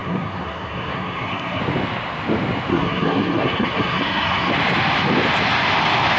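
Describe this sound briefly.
Pakistan International Airlines Boeing 747's four jet engines at take-off power.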